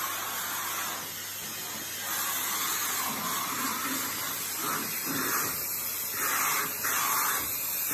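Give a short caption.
Vacuum cleaner running with a steady hiss of suction, its wand nozzle drawn through a dog's long, thick coat. The hiss swells and dips as the nozzle moves over the fur, with a low motor hum underneath.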